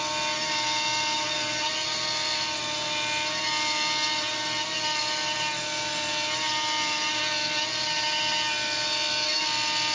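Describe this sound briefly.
CNC router's trim-router spindle running steadily with a high whine as its bit cuts parts out of a plywood sheet.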